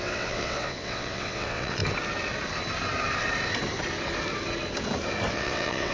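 Traxxas TRX-4 Sport RC crawler's electric motor and gear drivetrain whining as it crawls, the whine shifting in pitch with throttle, with a few sharp clicks, the loudest about one and a half seconds in.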